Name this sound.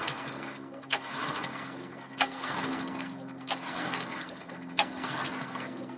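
engine cranking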